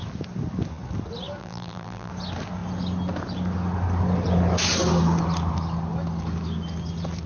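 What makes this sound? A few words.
semi truck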